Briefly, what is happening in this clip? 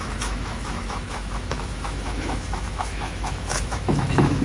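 Two rabbits chewing cabbage leaves: faint, rapid crunching clicks.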